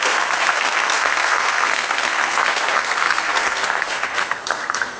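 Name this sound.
crowd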